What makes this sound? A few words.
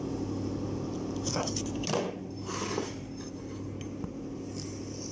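handling noise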